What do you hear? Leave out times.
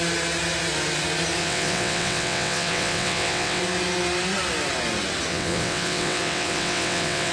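Gasoline chainsaw running and cutting through a large log, its engine pitch dipping and rising as the chain bites into the wood.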